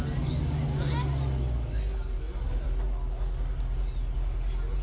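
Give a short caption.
A classic car's engine running at low speed with a deep, steady rumble.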